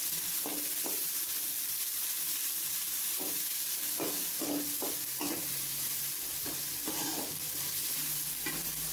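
Chopped onions sizzling in hot oil in a metal kadai, freshly added and being sautéed, with a slotted metal spatula scraping and knocking against the pan at irregular moments as they are stirred.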